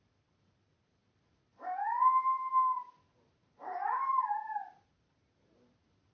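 Puppy howling twice while left alone by his owners: two drawn-out howls of about a second each. The first rises and holds steady; the second, a second later, rises and then falls away.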